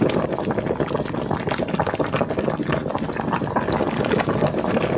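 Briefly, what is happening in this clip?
A pot of liquid at a rolling boil: steady, dense bubbling and popping.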